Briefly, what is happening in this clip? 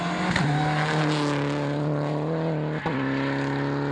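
Rally car engine passing close at full throttle: revs climb.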